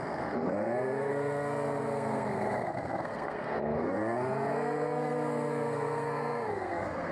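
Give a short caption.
Stihl FS 55 brush cutter's two-stroke engine running at high revs while cutting tall grass and weeds.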